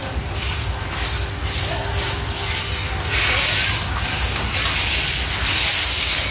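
A mother dog and her puppies lapping and slurping watery rice food from a metal bowl: quick wet slurps about two a second, running together into a near-continuous slurping from about three and a half seconds in, over a low rumble.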